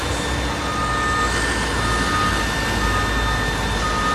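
Heavy diesel engine of a Caterpillar wheel loader running steadily under load, with a steady high whine. A reversing alarm beeps about once a second from about a second in.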